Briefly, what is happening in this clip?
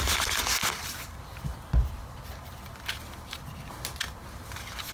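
Paper blind bags crinkled, crumpled and torn open by hand in several stretches of rustling, with scattered sharp clicks and taps between them.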